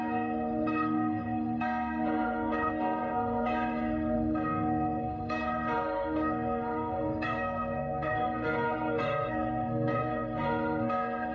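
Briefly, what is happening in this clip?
Church bells ringing the evening bell.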